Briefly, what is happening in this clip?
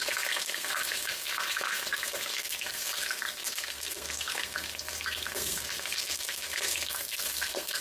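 Battered dandelion flowers deep-frying in hot oil: a dense, steady crackle with many sharp pops, which the cook puts down to air trapped inside the hollow flower heads and stems.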